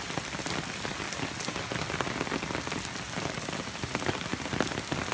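Heavy rain falling on a flooded street: a steady, dense hiss made of countless small drop hits.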